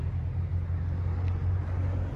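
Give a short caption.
Dodge Ram 1500's 5.7L HEMI V8 with a muffler delete, running with a low, steady exhaust note as the truck rolls slowly away across a parking lot.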